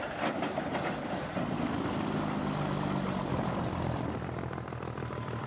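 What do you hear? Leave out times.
A convoy of big-rig diesel trucks, led by a long-nose Peterbilt with tall exhaust stacks, drives past with engines running loud. The engine note steps up and down several times as the trucks pull and shift.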